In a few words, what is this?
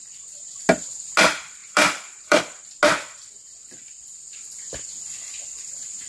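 wood chopping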